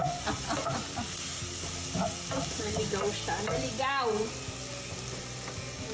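Sliced onions and green chili peppers sizzling in a hot nonstick frying pan while a wooden spatula stirs them, clacking and scraping against the pan, for about the first four seconds. A brief pitched sound about four seconds in, after which the stirring stops and only the steady sizzle remains.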